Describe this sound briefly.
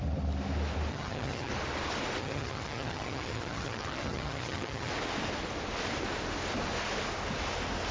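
Formula 382 powerboat's inboard engines running with a deep, pulsing rumble over churning water.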